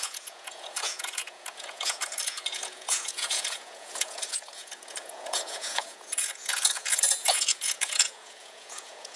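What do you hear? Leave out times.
Irregular light metallic clinks and ticks of a hand wrench working a 15 mm bolt loose a little at a time, just above a lawn tractor's transaxle pulley, with metal knocking on metal.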